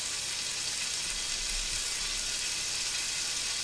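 A thin, heavily marbled slice of Sendai beef tomosankaku sizzling steadily on a hot perforated yakiniku grill plate: an even, hissing sizzle with no breaks.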